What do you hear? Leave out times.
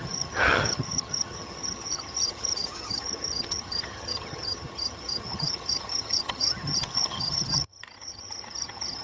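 Insect chirring.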